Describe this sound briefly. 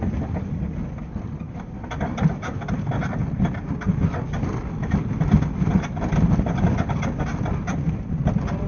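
Cab noise of a moving auto-rickshaw heard from inside: a steady low drone with continual rattling of the body and road noise.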